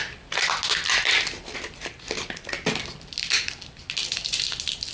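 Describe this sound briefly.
Foil wrapper of a chocolate surprise egg crinkling and tearing as it is peeled off by hand.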